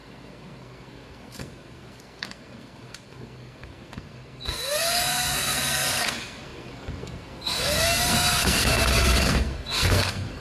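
A Stanley cordless drill/driver runs in four short bursts, each spinning up with a rising whine, driving the mounting screws of a switch plate into its box. The third burst is very brief. A few faint clicks come before the first burst.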